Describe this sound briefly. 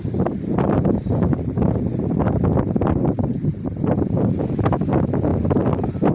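Wind buffeting the phone's microphone in irregular gusts, a loud rumbling rush with no pauses.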